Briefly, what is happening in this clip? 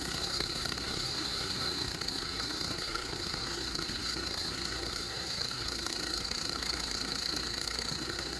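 Tecumseh 5 hp single-cylinder small engine on a Huskee snowblower running steadily.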